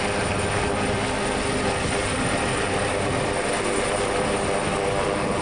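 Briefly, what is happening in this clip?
AgustaWestland AW139 twin-turbine helicopter flying low and climbing away after take-off. Its rotor and turbine noise is a steady drone at an even level.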